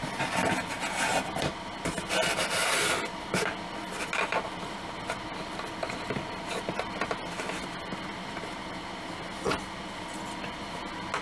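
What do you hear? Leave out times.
Hands handling and turning plastic model kit parts on a cutting mat while a small paintbrush is worked over them.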